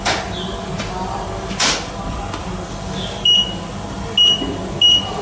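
KomShine KPM-25M handheld optical power meter beeping as its keys are pressed: one short high beep at the start, then three more in quick succession near the end. Faint clicks of the keys and handling come in between.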